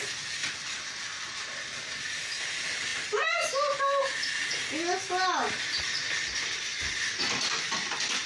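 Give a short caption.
A battery-powered toy train running along plastic track with a steady, faint high whir and light ticking.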